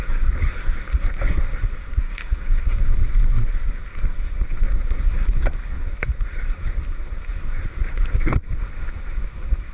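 Mountain bike riding fast down a dirt trail: a steady low rumble of wind on the microphone and tyres rolling over dirt, with a few sharp knocks and rattles from the bike over bumps, the loudest near the end.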